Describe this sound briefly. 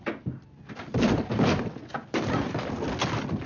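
Suspended ceiling tiles being pushed up and shifted about.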